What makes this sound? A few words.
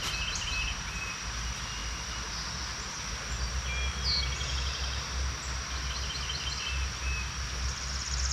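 insects and birds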